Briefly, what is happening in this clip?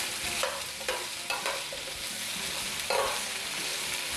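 Diced bell peppers and red onions sizzling in oil in a stainless steel skillet, with a metal spoon stirring them and clicking and scraping against the pan now and then.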